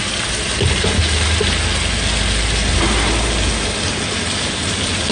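Chicken and chopped tomatoes frying in a pan on a gas hob: a steady, even sizzle, with two short knocks about half a second in and near the end.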